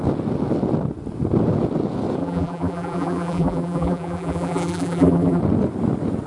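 Wind buffeting the microphone on a moving motorbike, mixed with the rumble of the ride and passing traffic, with a brief lull about a second in.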